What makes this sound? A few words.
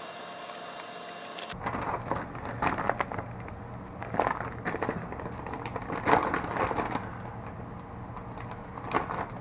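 plastic package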